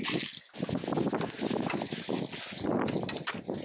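Goat hooves and footsteps crunching and rustling in dry hay and straw close by, a dense run of small crackles and taps.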